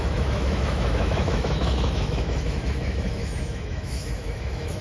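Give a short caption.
Autorack freight cars rolling past: a continuous rumble of steel wheels on rail that swells and eases, with scattered clicking over rail joints and a steady whine underneath.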